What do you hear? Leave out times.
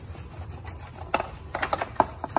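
A brush scrubbing wet plastic video-camera housing parts in a tray of soapy water, with rubbing, splashing and light knocks of the plastic parts being handled.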